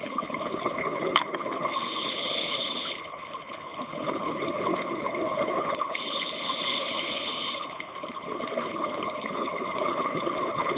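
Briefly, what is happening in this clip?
Scuba diver breathing through a regulator underwater: a short hiss of inhalation.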